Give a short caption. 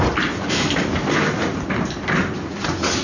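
Handling noises from a paper cup of ramen and a foil pouch on a counter.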